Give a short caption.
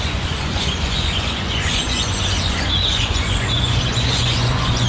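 Small birds chirping in short, scattered calls over a steady low rumble.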